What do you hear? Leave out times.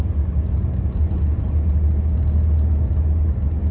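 Boeing 787-8 takeoff heard from the cabin.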